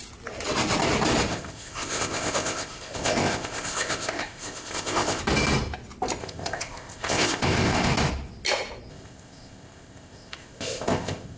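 A kitchen utensil scraping and rubbing against cookware in about five short bursts, the longest and loudest about two-thirds of the way through.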